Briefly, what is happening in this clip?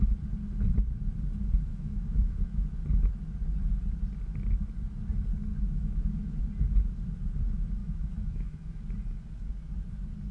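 Low, steady rumble of a car driving on the road, heard from inside the cabin: tyre and engine noise.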